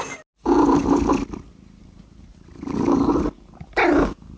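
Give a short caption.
Animal calls.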